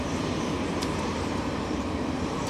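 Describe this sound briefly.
Jet engines of a taxiing Airbus A320-family airliner.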